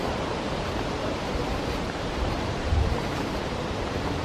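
Steady rushing outdoor noise of wind and rustling leaves, picked up unprocessed by a camera's built-in microphone, with a brief low wind rumble on the mic about two and a half seconds in.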